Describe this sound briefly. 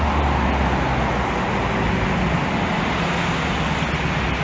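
Congested, slow-moving car traffic passing at the roadside: a steady mix of engine hum and tyre noise from a queue of cars creeping along.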